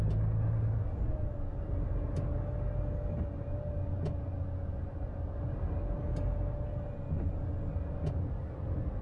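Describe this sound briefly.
Volvo FH truck heard from inside the cab while driving: a steady low engine and road rumble that swells and eases several times with speed, with a faint steady hum above it and scattered light ticks.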